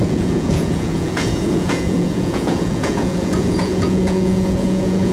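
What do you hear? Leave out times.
MEMU train running, heard from an open coach door, with steady wheel-on-rail clatter.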